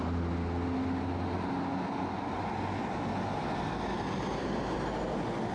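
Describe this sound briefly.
Busy road traffic: cars and heavy Scania trucks passing, with tyre and road noise.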